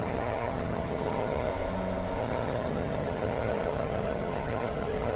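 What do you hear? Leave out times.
Petrol pump dispenser running with a steady hum while fuel is pumped into a motorcycle's tank.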